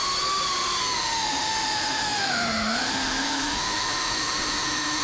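FPV quadcopter's electric motors and propellers whining loudly, the pitch gliding with the throttle: it dips about two and a half seconds in, then climbs back and holds steady.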